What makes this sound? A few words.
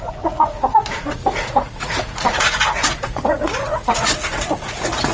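chicken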